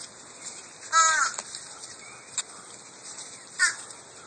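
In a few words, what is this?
bird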